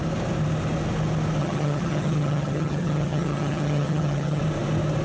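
Engine of a heavily laden GAZ Sadko truck running steadily on the move, heard inside the cab as a steady low drone that holds its pitch, over tyre and road noise.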